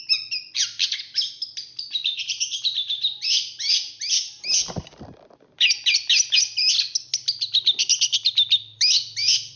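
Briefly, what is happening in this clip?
Long-tailed shrike (cendet) singing loudly in fast runs of sharp, chattering notes mixed with sweeping whistled glides. The runs stop in short gaps a few times.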